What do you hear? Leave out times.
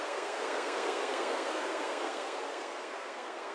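Rushing whoosh of a dense starling murmuration's wingbeats, a steady hiss that swells and eases several times as the flock wheels.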